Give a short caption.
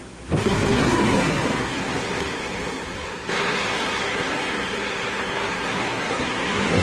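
Ocean surf breaking on a beach.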